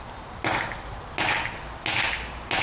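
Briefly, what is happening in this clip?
Axe chopping into a tree trunk.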